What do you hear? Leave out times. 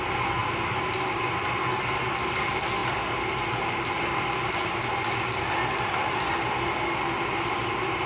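Clear adhesive tape being slowly peeled off a tabletop, heard as faint scattered crackles over a steady room hum made of several constant tones.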